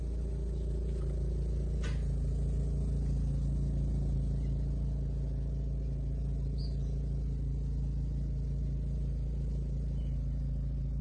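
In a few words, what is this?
car engine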